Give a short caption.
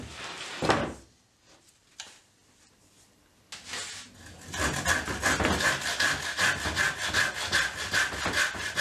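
Handsaw cutting into the joints of an old wooden window frame.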